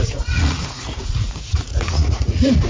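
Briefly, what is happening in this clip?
Indistinct low voices.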